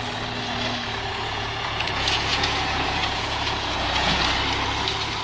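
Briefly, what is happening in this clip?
International Harvester tractor engine running steadily as the tractor drives through thick brush.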